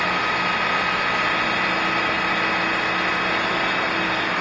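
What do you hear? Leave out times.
A hydraulic mobile crane's diesel engine running steadily, with a whine whose pitch drifts slowly up and down.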